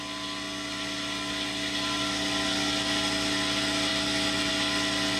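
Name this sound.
air compressor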